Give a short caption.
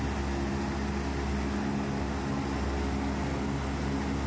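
Giant stage fan blowing a strong steady rush of wind.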